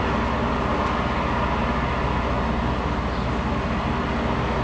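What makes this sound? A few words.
background noise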